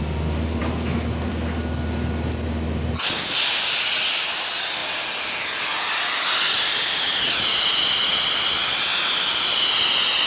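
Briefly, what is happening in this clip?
A steady low machine hum with a few clicks.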